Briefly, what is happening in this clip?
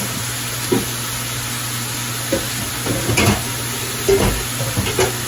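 Vegetables sizzling in an aluminium pot over a steady low hum.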